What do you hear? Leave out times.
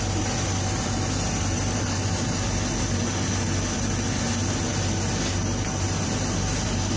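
Laser cutting machine running as it cuts MDF: a steady mechanical hum from its fans, air assist and head motors.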